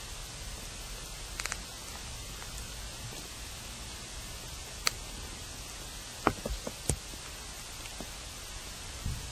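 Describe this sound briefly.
Steady hiss picked up by a listening microphone down a borehole, broken by about a dozen irregular sharp clicks and knocks.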